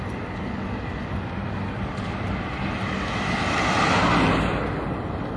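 A car passing on the wet road, its tyre hiss swelling to a peak about four seconds in and fading, over a steady rumble of city traffic.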